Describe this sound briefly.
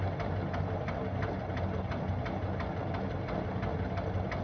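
Sabb Model G single-cylinder marine diesel running steadily at about 360 rpm, an even, unchanging knock of slow firing strokes.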